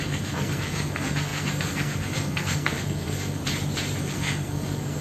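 Chalk faintly scratching and tapping on a blackboard as words are written, in many short strokes, over a steady low hum.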